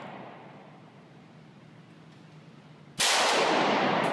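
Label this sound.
pistol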